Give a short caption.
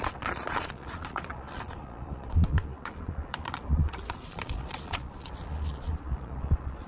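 A plastic packet of Louisiana Fish Fry crawfish, shrimp and crab boil seasoning crinkling and crackling as it is handled and opened, with a few dull handling thumps.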